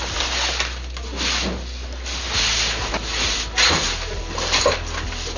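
Hand broom sweeping paper and plastic litter across tatami mats: irregular brushing swishes with rustling, and a few sharp knocks in the second half.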